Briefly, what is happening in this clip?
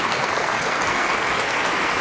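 A large theatre audience applauding.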